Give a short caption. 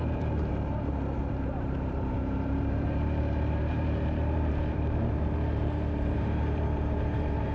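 Quad bike engine running while riding, its note rising and falling with the throttle.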